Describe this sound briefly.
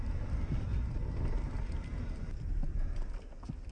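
Wind buffeting the microphone of a chest-mounted camera as a Felt Decree mountain bike descends fast on a dirt trail, with tyre rumble and scattered clicks and rattles from the bike.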